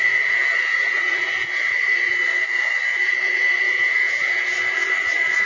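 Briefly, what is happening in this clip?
Electric car buffer spinning a wool pad against car paint, running steadily at speed with a constant high motor whine during a compounding pass.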